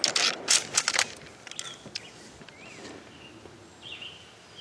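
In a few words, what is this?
rifle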